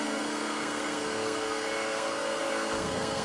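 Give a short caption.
Steady mechanical hum of a running ANAYAK bed-type milling machine and its auxiliary units, made of several steady tones.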